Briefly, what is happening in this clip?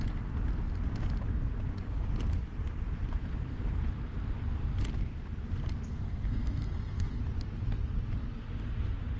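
Electric bike being ridden at speed: a steady low rush of wind and tyre noise with scattered light clicks.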